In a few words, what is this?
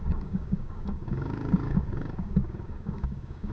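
dirt bike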